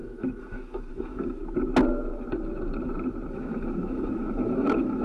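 Riding noise from a bicycle ride: a steady road rumble that grows louder, with sharp knocks just after the start, about one and a half seconds in and about four and a half seconds in.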